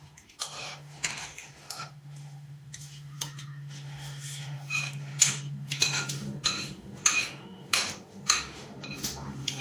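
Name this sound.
spoon and pot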